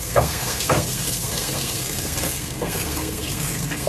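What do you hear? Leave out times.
Butter sizzling in a hot pan as split pav buns are pressed into it by hand to toast, a steady hiss with scattered sharp clicks.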